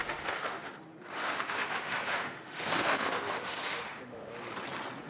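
Alpine ski edges carving and scraping on hard-packed snow, a hissing rasp that swells with each turn, four turns about a second and a half apart.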